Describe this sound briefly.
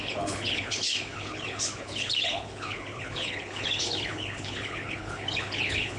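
Pet budgerigars chirping and squawking in a cage: a steady run of many short, high calls, with a faint low hum beneath.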